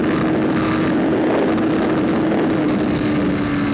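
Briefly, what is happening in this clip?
Kawasaki ZZR1400's inline-four engine pulling at motorway speed with wind rushing over the bike.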